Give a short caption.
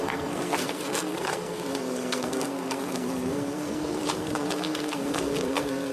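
Tobacco stalks burning under a cover of banana leaves, crackling with many small irregular pops as they char down to charcoal.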